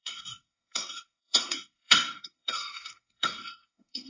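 A spoon and fork scraping and clinking against a nearly empty plate as the last of the food is gathered up. There are about eight short strokes in a steady run.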